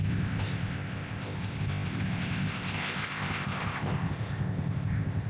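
A motor vehicle engine running nearby, a low hum whose pitch rises about one and a half seconds in, with a rushing noise that swells and fades around the middle.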